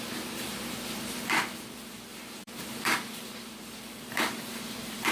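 Kitchen knife cutting a cucumber on a plastic cutting board: four sharp knocks of the blade striking the board, unevenly spaced.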